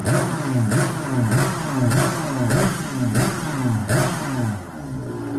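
Freshly rebuilt Yamaha RD 135 two-stroke single, converted to crankcase reed intake, bored to 176 cc and running on methanol, revved in about eight quick, evenly spaced throttle blips. About four and a half seconds in it drops back to a steady idle.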